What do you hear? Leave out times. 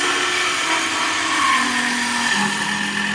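Wood copy lathe turning a baseball bat from a wooden blank.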